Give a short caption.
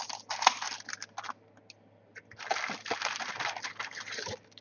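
NRL trading card packets being torn open and the cards handled and flicked through by hand, in irregular crinkly rustles and clicks.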